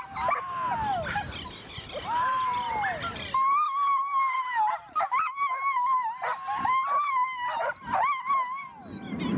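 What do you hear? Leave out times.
Greyhounds yelping and howling with excitement at the chase: a near-continuous string of short, high, arching cries, one after another.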